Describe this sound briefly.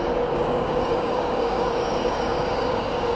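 Class 91 electric locomotive pulling away, its traction motor fans giving a steady whine that fades slowly as the train draws off.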